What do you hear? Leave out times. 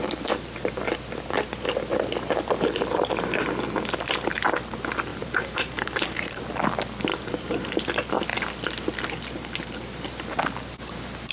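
Close-miked eating of tomato cream spaghetti: wet chewing and slurping of noodles from a fork, with scattered sharp clicks.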